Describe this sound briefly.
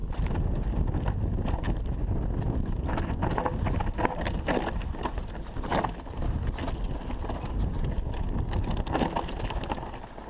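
Mountain bike riding down a rocky dirt trail: tyres rolling over loose stones while the bike rattles and knocks over the bumps. Wind buffets the microphone throughout.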